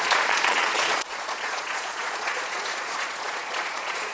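Audience applauding. The applause drops suddenly to a lower, steady level a little over a second in.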